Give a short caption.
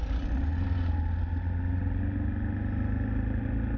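Suzuki Inazuma GW250's 248 cc parallel-twin engine idling while stopped in city traffic.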